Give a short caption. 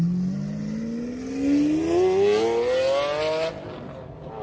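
A car engine revving hard.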